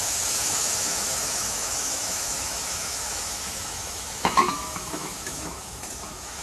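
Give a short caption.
Sliced bitter gourd sizzling loudly in hot oil in a steel kadai, the sizzle slowly dying down as it fries.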